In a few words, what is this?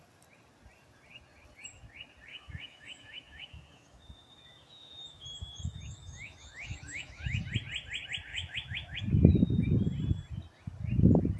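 songbird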